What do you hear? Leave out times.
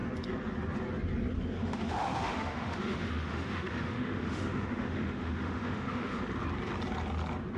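A hand float scraping across wet concrete in repeated back-and-forth strokes as the slab surface is smoothed, each stroke a short scratchy swish. A steady engine-like drone runs underneath.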